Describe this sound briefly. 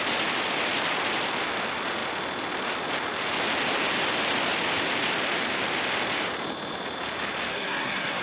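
E-flite Blade 400 electric RC helicopter heard from a camera on board: a loud rush of rotor wash and air over the microphone, with a faint high whine from the motor and gears, swelling and easing as the helicopter manoeuvres.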